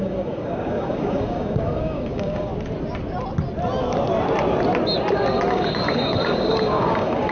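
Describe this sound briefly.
Football stadium crowd and players shouting.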